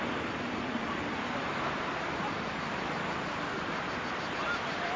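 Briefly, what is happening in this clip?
Distant jet airliner's engines, a steady roar with a high steady hiss over it.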